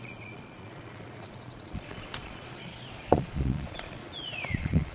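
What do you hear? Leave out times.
Outdoor waterside ambience: a steady high-pitched insect drone with scattered bird chirps and calls.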